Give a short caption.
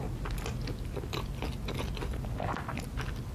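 Close-miked chewing of a donut, with many small sharp mouth clicks.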